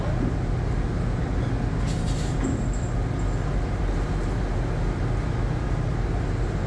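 Steady low drone of a fishing processor vessel's engines and deck machinery, with a brief hiss about two seconds in.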